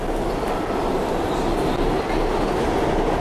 Soundscapes > Urban
Out of Subway, into edge of Times Square
Leaving the subway and exiting the subway station at the edge of Times Square in New York.